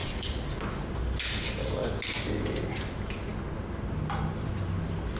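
A few scattered sharp clicks and light knocks of small objects being handled. The loudest comes about one and a half seconds in.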